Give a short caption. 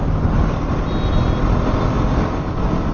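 Wind rushing over the helmet-mounted microphone while riding a Bajaj Pulsar NS200 motorcycle.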